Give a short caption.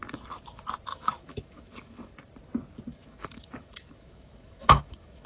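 Close-miked biting, crunching and chewing of dry chalk: irregular sharp crunches.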